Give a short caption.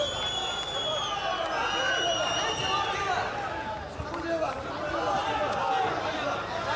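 Crowd of spectators shouting and calling out to the fighters.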